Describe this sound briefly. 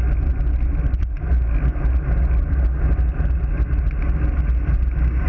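Wind rushing over a GoPro's microphone on a road bike descending at speed.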